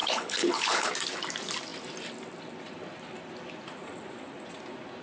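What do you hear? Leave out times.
Bearded dragon splashing in shallow bathwater as it scrambles about the tub, in two bouts.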